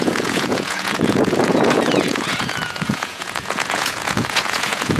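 Steady rain falling, a dense haze of sound peppered with many small drop ticks.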